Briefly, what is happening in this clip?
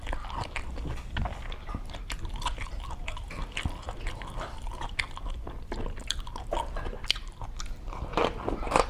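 Close-miked chewing and biting of stir-fried green beans and rice: a steady run of crisp crunches and wet mouth clicks.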